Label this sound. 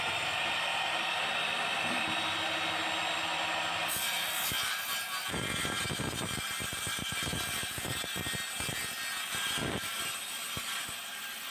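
table saw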